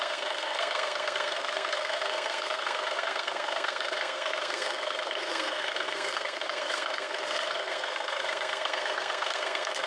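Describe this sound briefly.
Small metal lathe running steadily, spinning a newly threaded steel screw.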